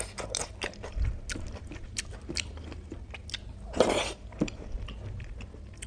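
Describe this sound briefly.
Close-miked eating: chewing and biting with crisp crunches and wet mouth clicks, from a mouthful of fried papad and kadhi-soaked rice and pakoda eaten by hand.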